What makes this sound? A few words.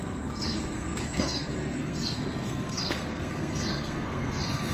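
bird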